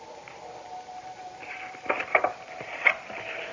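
A page of a hardcover picture book being turned: paper rustling, with a few sharp flicks and snaps about one and a half to two and a half seconds in.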